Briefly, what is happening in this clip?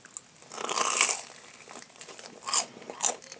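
Crunching and chewing of a deep-fried, breadcrumb-coated Japanese curry bread, with a dense run of small crackles from the crisp crust.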